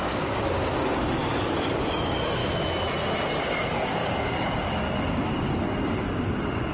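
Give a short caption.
Boeing 747-400 airliner on final approach passing low overhead.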